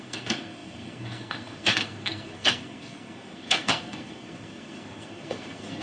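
Restaurant kitchen clatter: a string of sharp clinks and knocks from ceramic mugs and dishes being handled and the swinging doors, over a steady background hum. Near the end a steady two-pitch tone sets in.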